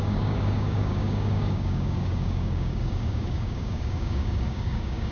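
Cessna 172's engine throttled back during the landing rollout, a steady low drone heard inside the cockpit.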